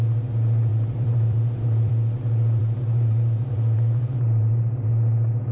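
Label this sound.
aircraft engine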